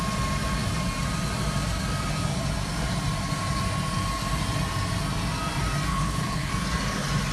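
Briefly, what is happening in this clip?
Loud, steady rush of airflow around the ASK 21 glider's cockpit and canopy in a fast descent, with a faint high whistle that drifts slightly in pitch.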